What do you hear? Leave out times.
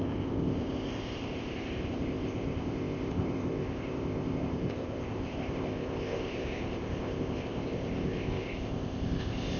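Metal lathe running, spinning a steel sliding-gate wheel against its cutting tool.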